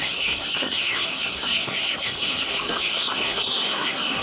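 A large flock of young laying-hen pullets peeping: many high, short, downward-sliding chirps overlapping without pause.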